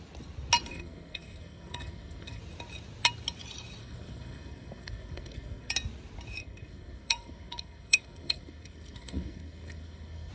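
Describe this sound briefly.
Metal spoon clinking and scraping against a ceramic plate and a glass bowl of açaí: a scattering of sharp, separate clinks.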